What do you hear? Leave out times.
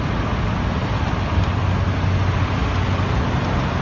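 Road traffic: car engines idling and running in the street, a steady low rumble.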